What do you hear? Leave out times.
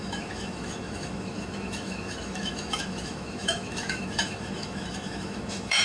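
A metal utensil stirring a liquid marinade in a glass bowl: faint scraping and light clicks.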